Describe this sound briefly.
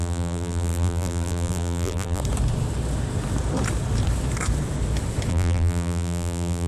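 Steady low rumble of a car's engine and tyres heard inside the cabin while driving on a snow-covered road, with a few short knocks scattered through it.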